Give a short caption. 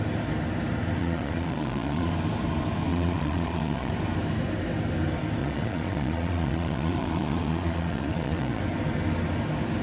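Steady low mechanical hum that runs unchanged throughout, strongest in its low tones, from a running kitchen machine such as an extractor fan.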